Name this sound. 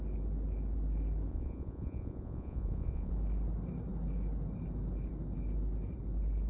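rumble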